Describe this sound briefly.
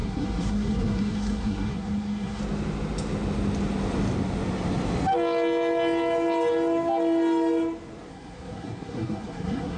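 Norfolk Southern diesel locomotive approaching with its engine running, a steady low drone.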